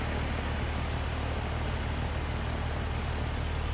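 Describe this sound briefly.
A 3-ton ICP R4A4 air-conditioner condenser running: the compressor's steady low hum under the whoosh of the condenser fan.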